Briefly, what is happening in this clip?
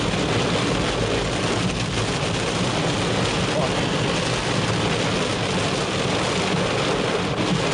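Heavy rain falling on a car's roof and windscreen, heard from inside the car as a dense, steady hiss.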